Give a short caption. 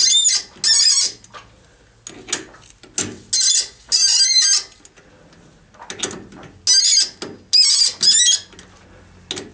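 A threading die held in locking pliers squealing as it is worked around a brass rod in a lathe chuck, cutting threads dry without cutting oil.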